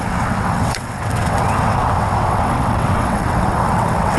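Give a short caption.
A small bass splashing in the water as it is played and reeled in on a rod.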